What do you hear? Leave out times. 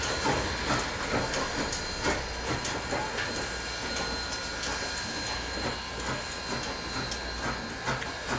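Southern Railway 630, a 2-8-0 steam locomotive, working slowly across a trestle.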